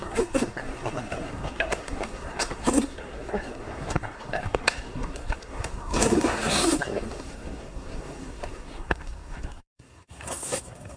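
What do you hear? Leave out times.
Close-miked slurping of saucy noodles and wet chewing.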